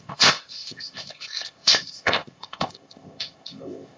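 Sliding paper trimmer cutting through chipboard and being handled: two sharp snaps about a second and a half apart, with lighter clicks and taps between.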